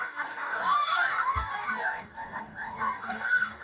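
A group of people laughing and calling out over one another.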